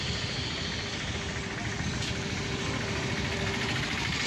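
A vehicle engine running steadily. It gets louder from about four seconds in as a three-wheeled cargo auto-rickshaw drives close by.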